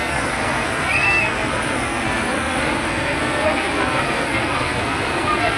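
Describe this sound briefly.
Floodwater rushing down the spillway of the Srisailam dam through ten crest gates raised ten feet to release a heavy flood.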